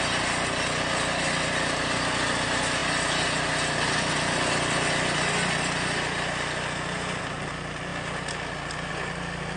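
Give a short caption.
REDVERG two-stage snowblower with a Briggs & Stratton engine, running steadily under load while its auger and impeller throw snow out of the chute.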